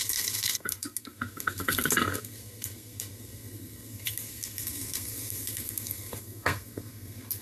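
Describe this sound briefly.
Spice seeds sizzling and crackling in hot oil in a small pan, with a few sharp pops.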